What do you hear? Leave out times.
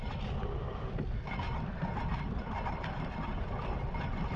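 Wind rushing over a GoPro's microphone as a cyclocross racer rides at speed, with the bike rattling over rough ground.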